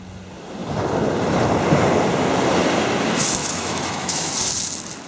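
Small waves breaking and washing up a shingle beach. The surf swells about a second in and fades near the end, with a hiss in the second half.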